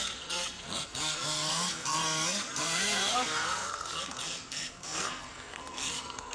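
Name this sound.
RC car engine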